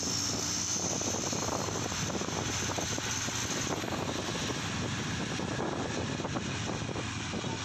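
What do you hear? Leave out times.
Steady road noise of riding a motorbike through town traffic: the engine running under wind rushing over the microphone.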